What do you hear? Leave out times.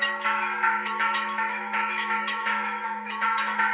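A repique on several church bells.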